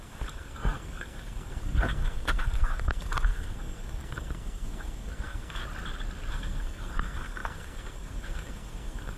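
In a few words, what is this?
water splashing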